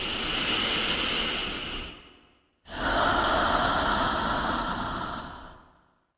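A person breathing slowly and deeply: two long, airy breaths of about two and a half to three seconds each, with a short silent gap between them, the second lower in pitch than the first.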